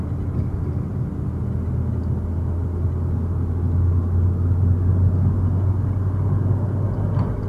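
Steady low road and engine drone inside a moving car's cabin, picked up by a dashcam's built-in microphone while cruising at about 50–55 km/h.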